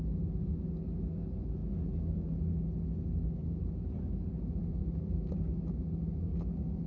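Cabin noise inside a jet airliner rolling along the runway: a steady low rumble of engines and wheels with a constant hum, and a few faint clicks.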